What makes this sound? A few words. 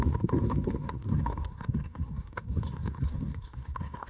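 shaving brush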